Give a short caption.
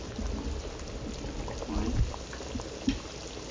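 A tablespoon scooping flour out of a plastic container and tapping it into a nonstick skillet.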